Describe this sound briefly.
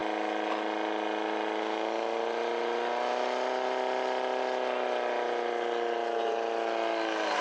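Portable fire pump's engine running hard as it pumps water through the attack hoses to the nozzles at the targets.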